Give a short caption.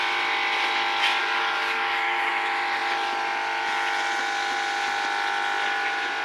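Steady machine hum at several fixed pitches over the soft hiss of meat and potato curry simmering in a karahi on a gas burner.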